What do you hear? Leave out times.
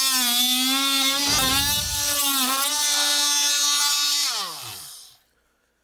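Milwaukee M18 cordless oscillating multi-tool running with a steady high-pitched hum as its worn wood-with-nails blade plunge-cuts into a pine 2x4. The pitch dips a couple of times as the blade bogs under load, a slow, hard cut for a blade that has already gone through about 50 nails.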